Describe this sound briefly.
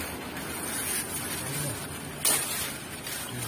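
About half a dozen sharp clicks and light rustles from hands handling a woven bamboo fish trap and the dry bamboo leaves around it, over a faint steady background noise.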